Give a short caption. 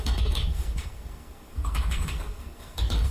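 Typing on a computer keyboard.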